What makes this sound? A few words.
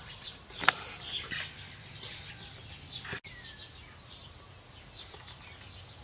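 bird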